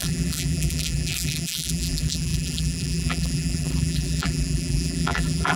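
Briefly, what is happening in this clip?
Metal tongs and cooking utensils clicking and clinking against a wooden cutting board and plate in scattered taps, over the steady low hiss of a lit camping gas stove burner and the constant chirring of insects.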